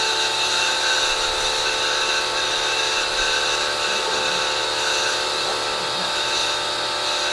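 Wholesun 1600-watt electric pressure washer running steadily: a constant-pitched motor and pump hum under the even hiss of the water jet spraying onto concrete.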